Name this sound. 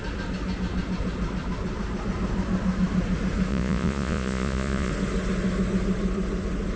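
diesel locomotive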